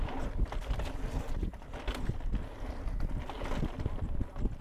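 Wind buffeting a GoPro's microphone at riding speed, over mountain-bike tyres rolling on a dirt trail, with frequent irregular knocks and rattles from the bike going over bumps.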